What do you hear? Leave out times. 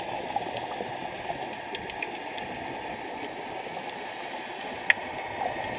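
Muffled, steady underwater rushing with scuba divers' regulator breathing and exhaled bubbles, heard through a waterproof camera housing, with a few sharp clicks scattered through.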